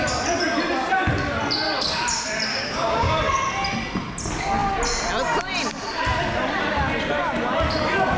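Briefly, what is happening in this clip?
Basketball game sounds in a gym: a ball bouncing on the court with repeated knocks, under a steady mix of players' and spectators' voices echoing in the large hall.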